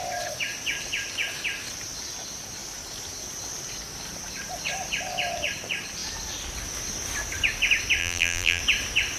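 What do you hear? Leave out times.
Outdoor nature ambience: a steady high insect drone.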